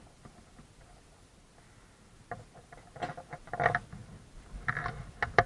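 Irregular rustling, clicks and knocks of clothing and gloves moving right against a helmet microphone, bunched into two spells about halfway through and near the end.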